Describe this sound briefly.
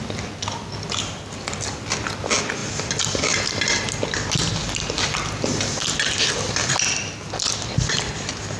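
A person biting and chewing paratha flatbread.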